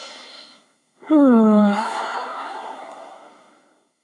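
A woman's breath in, then a loud, audible sigh falling in pitch that trails off into a long breathy exhale.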